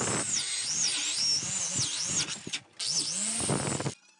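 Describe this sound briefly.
Angle grinder with a wire wheel brush scrubbing rust off a steel hammer head, its high whine wavering as the brush bites and scrapes.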